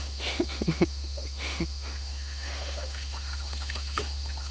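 Cast net being hauled out of a shallow creek: a few splashes in the first second, then water trickling and pouring off the wet mesh.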